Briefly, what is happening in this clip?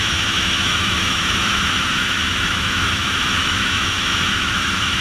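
Motorcycle cruising at steady road speed: wind rushing over the microphone, with a steady engine drone underneath.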